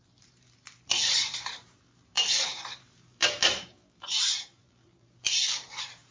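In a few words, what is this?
spatula scraping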